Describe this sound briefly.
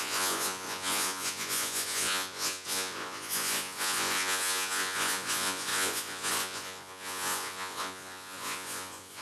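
Plastic Lay's potato chip bags crinkling as hands grip and shake them and reach in, with crisp chips rustling in the bags and in the hand. The crinkling comes in long stretches broken by a few brief pauses.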